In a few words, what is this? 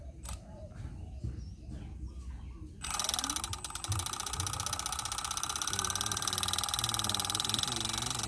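RC tractor motor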